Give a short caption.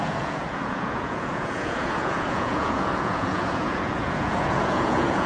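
Steady road traffic noise, cars passing with gentle swells in loudness.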